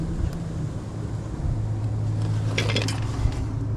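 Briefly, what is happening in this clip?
A steady low mechanical hum.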